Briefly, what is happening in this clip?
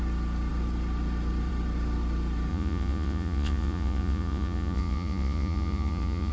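Steady mechanical drone of a running motor: an even low hum with a couple of thin, steady whining tones above it, unchanging throughout.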